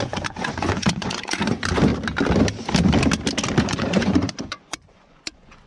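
Recycling being rummaged through by hand: plastic bottles and aluminium cans clattering and crinkling against each other in a plastic bin, with many sharp clicks. It stops about three-quarters of the way in, leaving a few separate clicks.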